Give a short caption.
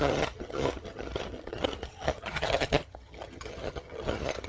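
Soft, frost-coated ice being bitten and chewed: a dense, continuous run of crisp crunches and crackles.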